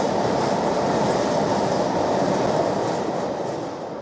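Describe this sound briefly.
Freight train of open wagons passing at speed.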